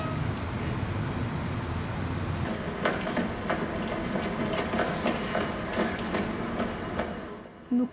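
Quick footsteps on a city pavement, about three steps a second, starting about three seconds in over a steady low street rumble, fading near the end.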